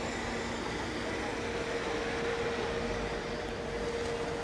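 A car running at low speed with a steady hum, and a faint murmur of crowd voices. A short click at the very start.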